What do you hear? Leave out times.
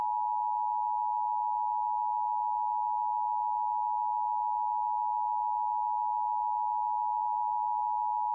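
Emergency Alert System attention tone: one loud, steady, unwavering alert tone held for about half a minute.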